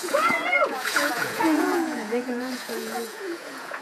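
People talking, with soft noises of eating by hand from metal plates underneath.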